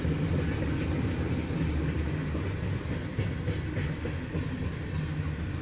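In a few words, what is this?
freight train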